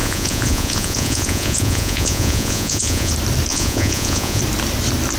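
Puppy licking and chewing food from a person's fingers: faint, irregular wet mouth clicks and smacks, with one louder click about two and a half seconds in.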